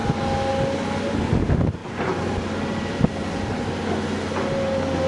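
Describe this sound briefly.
Tracked hydraulic excavator at work: its engine running steadily, with a tone that comes and goes as the boom and bucket move, and a few short knocks.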